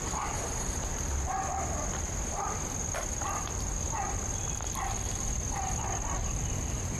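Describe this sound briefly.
Crickets trilling steadily as one high, unbroken tone.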